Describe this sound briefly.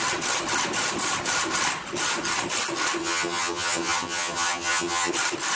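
A4 UV flatbed printer running a print pass.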